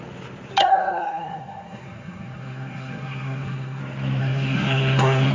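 A single bright ding about half a second in, ringing out and fading over about a second, over a steady low hum that grows louder near the end.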